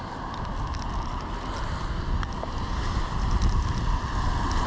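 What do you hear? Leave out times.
Strong wind buffeting the camera microphone.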